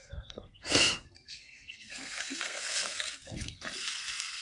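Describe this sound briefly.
A page of a paper exam booklet being handled and turned.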